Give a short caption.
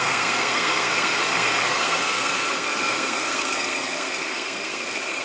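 Incinolet CF electric incinerating toilet running with its cover off: the squirrel-cage blower motor gives a steady hum and whir of moving air.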